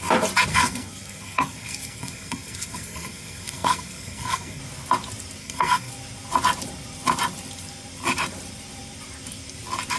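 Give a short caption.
Chef's knife cutting raw chicken breast into chunks on a wooden cutting board.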